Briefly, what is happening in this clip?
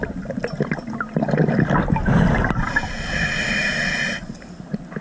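Scuba diver breathing through a regulator underwater: a short hiss on each inhalation.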